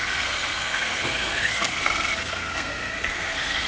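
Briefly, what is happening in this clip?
Electric drive motors of small wheeled robots whining, the pitch sweeping up and down several times as they speed up and slow down, with a few sharp clicks.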